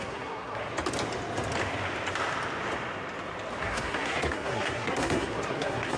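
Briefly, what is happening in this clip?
Foosball table in play.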